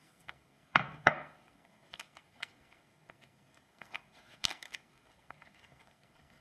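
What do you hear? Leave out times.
A knife trimming and cutting heads of Belgian endive on a wooden cutting board: scattered sharp taps of the blade on the board, and short crisp cutting sounds as it goes through the leaves.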